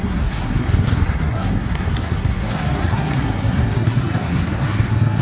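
Street background outdoors: a steady, fluctuating low rumble with a few faint ticks.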